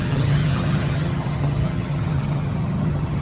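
A car driving past on the street: a low rumble of engine and tyres that is loudest about half a second in and then eases off.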